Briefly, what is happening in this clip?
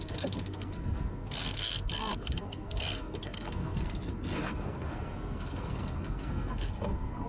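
Fishing reel winding line in on a big fish under load, a run of mechanical clicking and grinding over a steady low rumble.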